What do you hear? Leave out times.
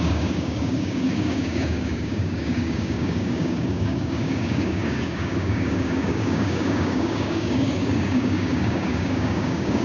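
Sgns container flat wagons of a freight train rolling past, loaded with tank containers: a steady, loud rumble and clatter of wheels on the rails that runs on without a break.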